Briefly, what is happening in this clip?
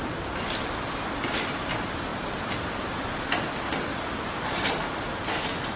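Ratchet wrench clicking as M8 flange bolts are tightened into the back of a TV to fix the mount's VESA adapters.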